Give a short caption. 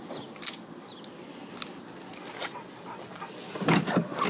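Car keys jangling and a key working the driver's door lock of a Volkswagen Golf.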